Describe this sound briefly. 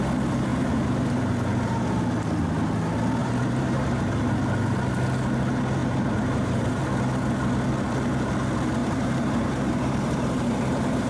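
KANEKO hammer-knife crawler mower running steadily under load, its engine and front hammer-knife rotor working through dense weeds.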